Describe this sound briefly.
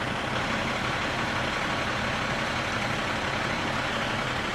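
Cat C13 diesel engine of a Freightliner M2 truck idling steadily, heard from inside the cab.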